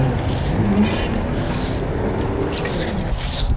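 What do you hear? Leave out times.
Push broom scraping across charred bus debris on freeway asphalt in repeated, irregular strokes, over a steady low engine rumble.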